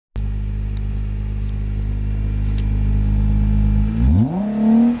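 2008 Nissan GT-R's twin-turbo 3.8-litre V6 idling steadily at the stock quad exhaust tips after a brief silent gap, then one quick rev about four seconds in that climbs and drops back to idle near the end.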